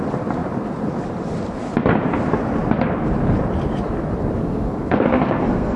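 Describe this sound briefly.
Fireworks shells bursting.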